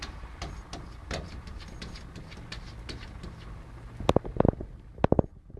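Cats striking at a glass door: two quick clusters of sharp knocks against the glass, a little over half a second apart, about four and a half seconds in, with scattered light taps and clicks before them.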